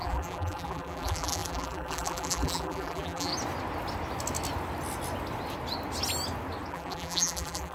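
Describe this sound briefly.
Small garden finches, goldfinches among them, chirping and twittering at the feeders in short scattered calls.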